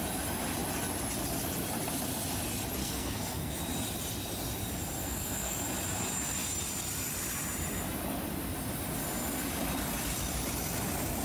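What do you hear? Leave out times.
Autorack freight cars rolling past on a curve: a steady rumble of steel wheels on rail, with thin, high wheel squeal coming and going as the wheel flanges grind against the curved rail.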